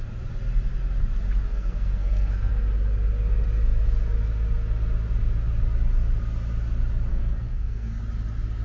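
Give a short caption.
Car engine and tyre noise heard from inside the cabin while driving slowly: a steady low rumble.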